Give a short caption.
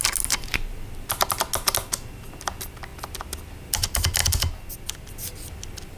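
Typing on a Keychron K1 slim mechanical keyboard with low-profile clicky switches, whose small click piece gives a dull, relatively quiet click rather than a sharp one.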